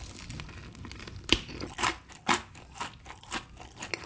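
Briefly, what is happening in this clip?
Close-miked crunching and chewing of honey-glazed fried chicken, crisp bites into the coated skin.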